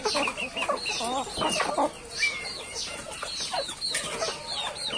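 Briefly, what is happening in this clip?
A flock of chickens clucking as they feed, with many short high-pitched calls throughout.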